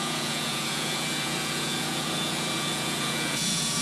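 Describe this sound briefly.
A Wood-Mizer LT bandsaw mill running, its band blade edging a stack of boards.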